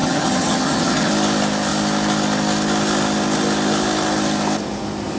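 A motor or engine running steadily at one constant speed, cutting off abruptly about four and a half seconds in. A quieter steady hum and hiss remains after it.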